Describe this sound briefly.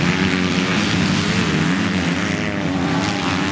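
Motocross bikes racing on a dirt track, their engines revving up and down as they pass and power out of the corners, over a steady drone from other bikes around the circuit.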